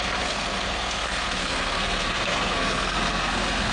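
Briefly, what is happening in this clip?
Steyr 975 tractor's diesel engine running as it pulls a loader wagon whose pickup gathers hay from a windrow, with scattered clicks and rattles from the machinery.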